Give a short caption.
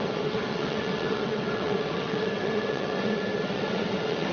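Airbus A321 airliner's turbofan engines running at low thrust as it taxis slowly: a steady drone with a held whine over it.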